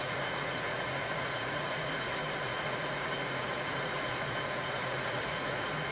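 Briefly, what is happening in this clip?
Lathe running steadily while a cutting tool turns down a white plastic rod: a loud, even machine hum with several fixed tones.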